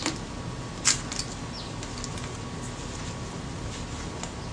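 A few light clicks of small metal camera parts knocking against each other and a clear plastic parts tray as fingers sort through them. The clearest click comes about a second in, and another comes near the end.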